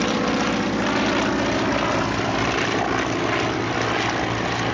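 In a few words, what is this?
airplane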